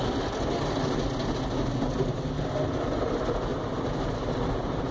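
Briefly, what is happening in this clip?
Automatic car wash spraying water and soap over a car, heard from inside the cabin as a steady, loud rushing and drumming on the glass and body.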